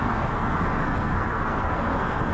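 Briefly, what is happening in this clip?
Chevrolet Nova driving at steady cruising speed: its engine running under a constant rush of wind and tyre noise, heard from on top of the hood.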